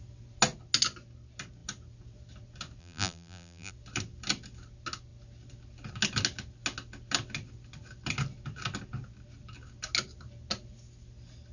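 Irregular sharp clicks and taps of a small hand tool on the Leslie 122 amplifier's chassis and the filter can capacitor's mounting screw as the screw is worked, over a steady low hum.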